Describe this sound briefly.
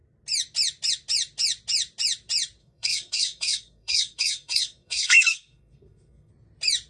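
Parakeet squawking.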